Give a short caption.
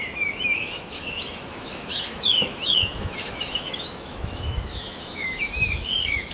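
Small songbirds chirping and singing, many short high notes overlapping one another.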